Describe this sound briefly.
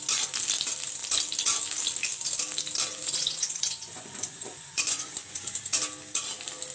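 Bori (dried lentil dumplings) and panch phoron frying in hot oil in a metal kadai, with a steady sizzle. A metal spatula stirs and scrapes against the pan in quick, irregular clinks.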